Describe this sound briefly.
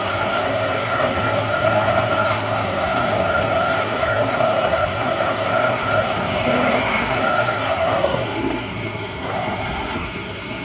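Walter Helitronic Power CNC grinder running under power.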